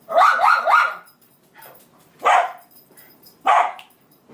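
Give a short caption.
Cairn terrier barking in repeated short bursts, with wavering whining cries in between: protest barking at another dog that has taken her bed.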